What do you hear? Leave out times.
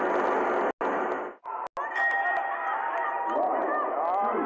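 Loud arena crowd at a boxing bout.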